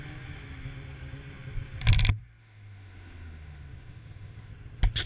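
Snowmobile engine running on a snowy trail, with a loud knocking jolt about one and a half seconds in, after which the engine note drops and the sled slows. More knocks and rattles come near the end.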